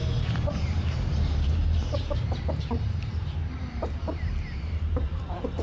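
A rooster and hens clucking in short, scattered calls over a low steady rumble.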